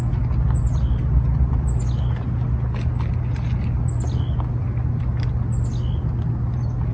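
Small birds chirping outside, about six short calls that slide down in pitch, over a steady low rumble. Faint crunching comes from rabbits chewing their feed from a bowl.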